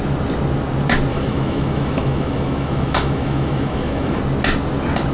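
Sharp slaps and clicks of hands striking each other while signing, about five at uneven intervals, the last one the loudest, over a low steady room hum.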